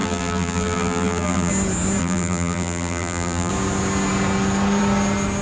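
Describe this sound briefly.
Radio-controlled model airplane flying overhead, its motor and propeller making a steady drone.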